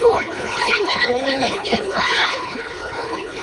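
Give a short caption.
A group of schoolchildren talking and calling out at once, many high voices overlapping.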